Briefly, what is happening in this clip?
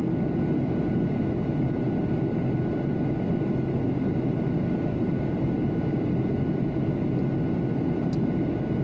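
Jet airliner cabin noise heard from a window seat over the wing in flight: a loud, steady rumble of the engines and rushing air, with a faint steady whine from the engine on top.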